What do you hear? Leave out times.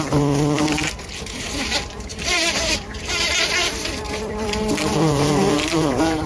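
Bumblebee buzzing in flight, its hum wavering up and down in pitch.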